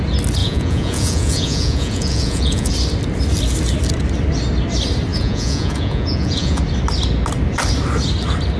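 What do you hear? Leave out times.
Small birds chirping in short, repeated calls over a steady low street hum.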